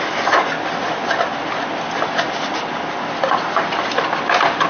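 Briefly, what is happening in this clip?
Cab body parts of a 1/12-scale RC truck model knocking and clicking as they are handled and pressed together by hand.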